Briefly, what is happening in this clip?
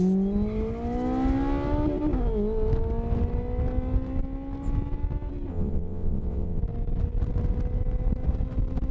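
Four-cylinder car engine under hard acceleration, heard from inside the car.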